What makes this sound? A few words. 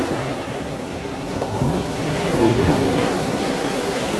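ocean waves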